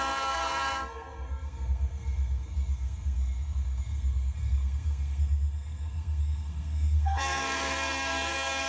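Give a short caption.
Diesel freight locomotive's multi-tone air horn sounding the grade-crossing signal, long, long, short, long, over the steady deep rumble of the diesel engines; the last long blast is the loudest as the locomotives pass. After it, the freight cars roll by with their wheels clicking over the rail joints.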